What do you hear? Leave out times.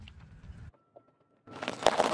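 A series of crunching and cracking sounds from objects crushed under a slowly rolling car tyre, each cut off abruptly.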